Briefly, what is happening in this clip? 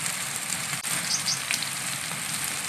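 Brown-throated sunbird (kolibri kelapa) giving its 'wiceh' call.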